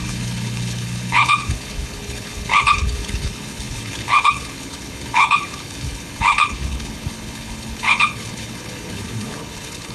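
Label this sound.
frog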